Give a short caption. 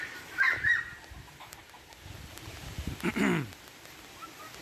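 Roosters calling.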